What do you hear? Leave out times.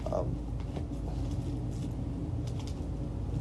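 Steady low room hum in a pause between speech, with faint scattered rustles and small clicks.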